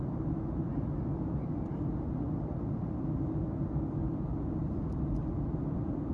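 Steady cabin noise inside a Boeing 737-800 airliner: the even rush of airflow and the low rumble of its CFM56 engines.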